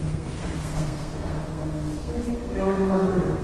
in a local modern art gallery, high reflective walls, people talking, footsteps
soundmap international
social ambiences/ listen to the people - in & outdoor nearfield recordings
east 1 avenue, art gallery